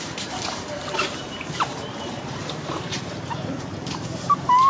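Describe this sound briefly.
Young macaque giving short, clear coo calls. A brief one comes first.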